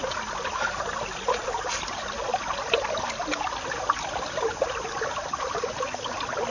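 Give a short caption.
Shallow forest stream trickling steadily over stones, with scattered sharp clicks and crackles of cooked shrimp shells being peeled and chewed, and a steady high-pitched whine.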